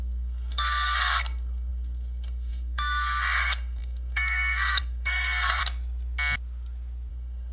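Packet radio modem tones: several short, buzzy data bursts of about half a second each, at irregular spacing, as the Winlink packet link exchanges frames while it disconnects. A steady low hum runs under them and drops off near the end.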